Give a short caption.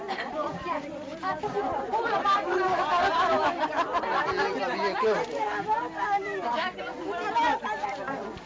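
Many people talking at once, their voices overlapping in a loud, continuous chatter.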